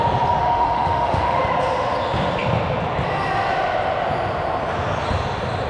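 Gym game ambience: a ball thudding on a hard floor amid a steady echoing hall din, with some faint voices.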